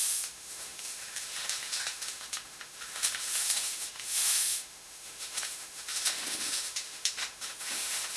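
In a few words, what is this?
paper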